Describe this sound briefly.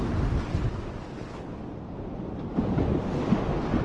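River whitewater rushing steadily over a small rocky drop, with wind buffeting the microphone.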